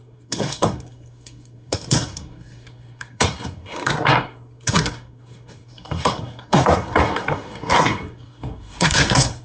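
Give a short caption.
Wooden parts being handled on a wooden workbench: irregular knocks and scrapes of wood on wood.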